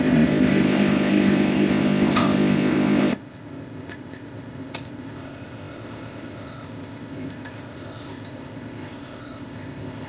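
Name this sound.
forging press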